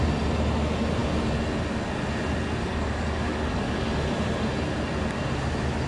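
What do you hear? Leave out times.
Outdoor packaged air-conditioning unit running in cooling mode with its service panels open: a steady, loud mechanical hum and whir from the compressors and fan, with a few faint clicks.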